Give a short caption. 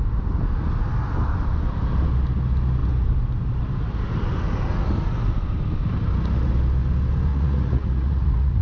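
Steady driving noise picked up by a vehicle-mounted camera in city traffic: heavy wind rumble on the microphone with road and engine noise.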